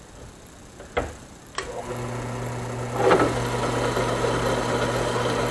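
A couple of sharp clicks, then a WEN benchtop drill press motor starts about one and a half seconds in and runs with a steady hum. About a second later a twist bit bites into a flat metal bar, adding a cutting hiss over the hum.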